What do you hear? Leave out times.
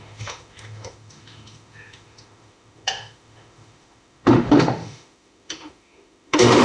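Scattered light knocks and clicks.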